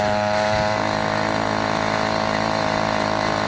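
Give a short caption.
Small two-stroke engine on a motorized Huffy bicycle running while the bike is ridden.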